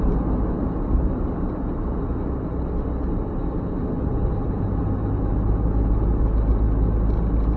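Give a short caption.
Car cabin noise while driving: a steady low rumble of engine and tyres on the road.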